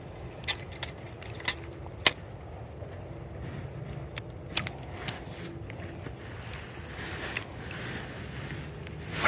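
Fishing tackle handled in a kayak: a scattered series of sharp clicks and small knocks, then a short swish near the end as the spinning rod is swung up.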